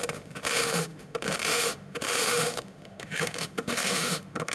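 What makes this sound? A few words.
frost scraping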